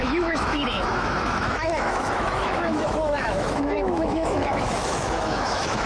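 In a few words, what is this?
voices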